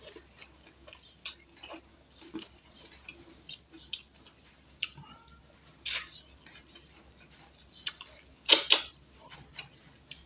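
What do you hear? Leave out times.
A person chewing and smacking their lips while eating fish sinigang with rice by hand: many short wet clicks and smacks.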